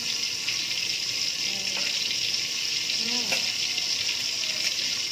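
Tomatoes frying in oil in a lidded wok, a steady sizzling hiss with a few small crackles.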